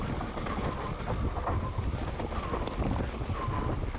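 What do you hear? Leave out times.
Wind buffeting the microphone while an electric mountain bike rides over a rough trail.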